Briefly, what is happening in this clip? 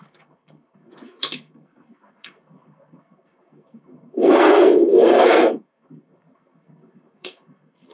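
Small magnetic balls clicking and snapping onto one another as strands of them are laid onto a block of balls. Scattered sharp clicks.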